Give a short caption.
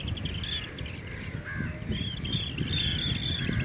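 Birds calling: many short, high chirping calls over a low background noise.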